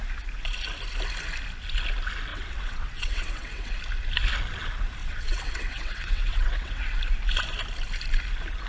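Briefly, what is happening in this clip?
Water splashing from kayak paddle strokes and lapping against an inflatable kayak, with wind rumbling steadily on the microphone.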